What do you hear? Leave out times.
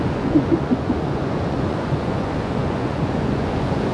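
Steady rushing of a rocky rainforest stream below a suspension footbridge. A few short pitched calls or squeaks break through it.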